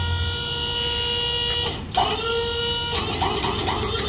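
Electric-over-hydraulic pump on a roll-off tilt trailer running and cutting in and out as its Lodar wireless remote loses signal, the so-called "Lodar chatter". A steady whine breaks off briefly about halfway through and starts again.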